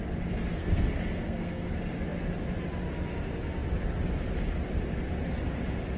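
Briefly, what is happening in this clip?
Scania L94UB Wright Solar single-decker bus heard from inside the saloon while under way: the rear diesel engine gives a steady low drone over road noise.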